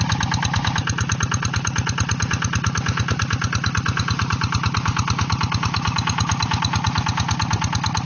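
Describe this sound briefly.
Small single-cylinder diesel engine running an irrigation water pump, steady with a fast, even beat. Water gushes from the pump's outlet pipe.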